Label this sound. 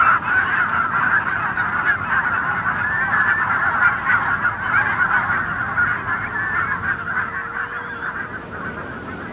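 goose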